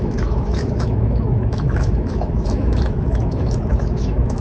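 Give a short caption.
A person chewing soft cheesy bread: faint, irregular wet mouth clicks and smacks.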